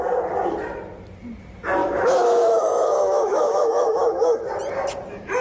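Several kenneled dogs howling and barking together in long, wavering, overlapping calls, with a brief lull about half a second in.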